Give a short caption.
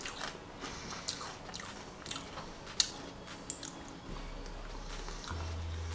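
A tortilla chip being bitten and chewed, a run of irregular crisp crunches.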